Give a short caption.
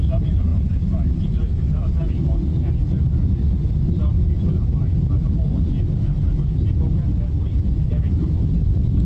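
Airliner cabin noise during the climb after takeoff: the loud, steady low rumble of the jet engines and rushing air, heard from a window seat inside the cabin.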